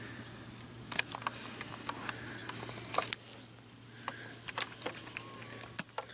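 Scattered light clicks, knocks and rustling of handling noise as the camera and gear are moved around in grass, over a steady low hum.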